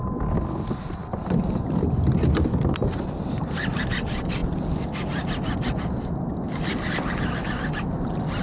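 A fishing reel being cranked in spells, a raspy winding sound from about four seconds in, over steady wind and water noise around a kayak. A few sharp knocks come in the first three seconds.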